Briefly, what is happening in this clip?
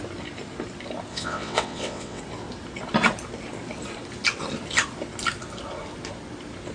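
A person chewing tender braised beef stew and rice eaten by hand, with sharp mouth clicks at irregular intervals.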